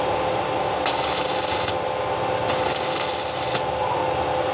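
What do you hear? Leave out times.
Arc welding crackle from tack welds on a drill bit made of car leaf-spring steel.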